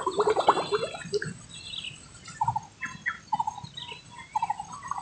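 Birds chirping in short, repeated calls, over a steady high-pitched whine.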